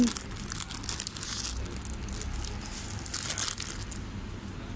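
Plastic Indomie instant-noodle packets crinkling in several irregular bursts as they are picked up and handled in a wire basket. A brief low hum sounds at the very start.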